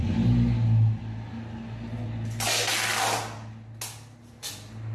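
Masking tape being pulled off the roll in one long loud rip about two seconds in, followed by two short tearing sounds, over a steady low hum.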